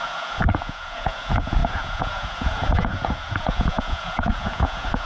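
Steady rush of a waterfall, with a run of irregular close knocks and splashes starting about half a second in, louder than the falling water.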